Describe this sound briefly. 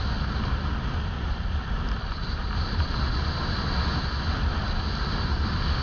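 Wind rushing over the microphone of a skier's camera during a downhill run, with the steady hiss and scrape of skis sliding on groomed snow.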